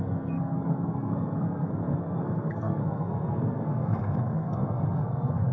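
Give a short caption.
Police patrol car siren heard from inside the cabin over engine and road noise.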